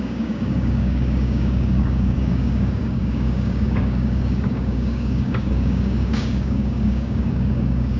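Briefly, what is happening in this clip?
Sany SY80 excavator's diesel engine running steadily while the machine tears out brush, with a few sharp cracks of snapping wood.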